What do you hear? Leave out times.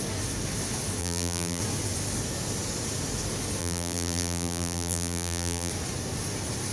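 Steady drone of garment-factory machinery: an even rushing noise with a constant low hum underneath, and a few faint ticks.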